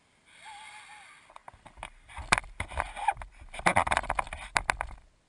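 Fiberglass hull of a radio-controlled boat knocking and scraping against shoreline rocks: a dense run of sharp knocks over a low rumble, lasting about three and a half seconds and dying away near the end.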